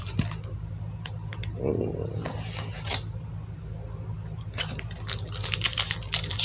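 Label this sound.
foil wrapper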